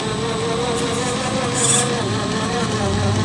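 Traxxas TRX-4 RC crawler's electric motor and geartrain whining as the truck drives forward slowly, the pitch wavering slightly with speed. A brief hiss about halfway through.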